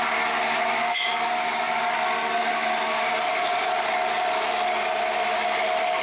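Heavily loaded truck's diesel engine labouring up a steep hairpin climb in low gear, a loud steady drone that holds one pitch. There is one short sharp click about a second in.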